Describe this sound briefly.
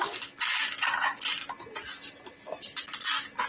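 Spoons scraping and clinking against plastic tubs while scooping up rice, in bursts of rapid scraping clicks with short pauses between.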